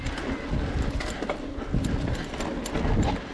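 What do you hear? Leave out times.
Mountain bike rolling over a rough dirt trail: a low rumble of wind on the microphone, with frequent irregular clicks and rattles from the bike.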